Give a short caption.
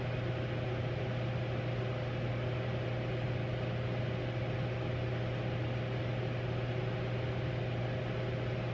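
Steady machine hum with an even hiss behind it.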